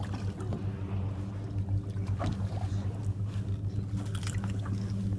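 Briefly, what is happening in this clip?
Boat engine running with a steady low hum, and short splashes and trickles of water over it.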